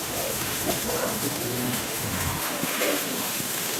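Water from a garden hose spraying and splashing over wet rock and walruses, a steady hiss.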